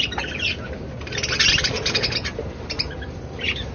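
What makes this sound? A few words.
budgerigar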